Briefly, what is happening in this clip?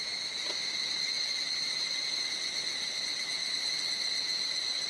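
Chorus of cicadas in the forest canopy: a loud, steady, high-pitched drone that never breaks.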